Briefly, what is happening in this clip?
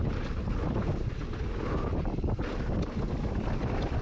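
Wind buffeting the microphone over the rumble of mountain bike tyres on a dirt trail at speed, with frequent short rattles and knocks from the bike over bumps.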